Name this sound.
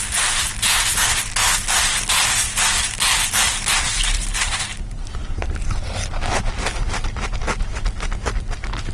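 cereal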